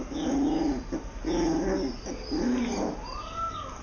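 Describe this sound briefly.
Puppies growling and whining as they play-fight.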